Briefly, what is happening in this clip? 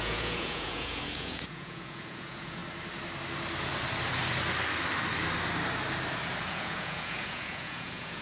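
Traffic on the adjacent road.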